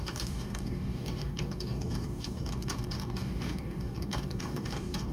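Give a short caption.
Small hand screwdriver clicking and scraping against screws in a computer's sheet-metal chassis: scattered irregular clicks.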